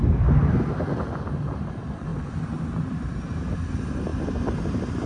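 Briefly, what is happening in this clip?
Avanti West Coast Class 221 Super Voyager diesel-electric multiple unit passing.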